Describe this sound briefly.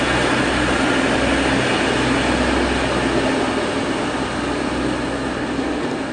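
DB class 612 diesel multiple units running past, with engine drone and wheels on rail.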